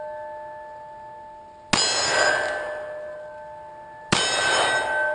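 Double-action revolver fired twice, about two and a half seconds apart, the first shot about two seconds in. Each shot is followed by a long, fading metallic ringing.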